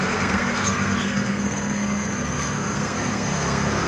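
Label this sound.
traffic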